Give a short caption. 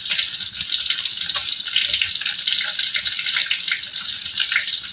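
Red snapper heads shallow-frying in hot oil in a wok: a steady sizzle with many small crackling pops.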